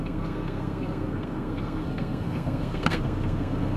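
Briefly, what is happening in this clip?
Inside a moving car: steady engine and road noise with a low hum.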